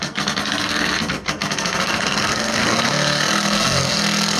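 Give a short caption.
Makita cordless impact driver hammering on a bolt of a sailboat mast's gooseneck fitting, trying to back it out.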